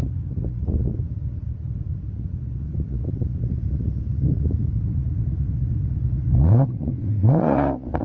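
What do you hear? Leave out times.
A 2008 BMW 550i E60's V8 with its muffler deleted (a 3-inch pipe straight through to the tip) cold-started.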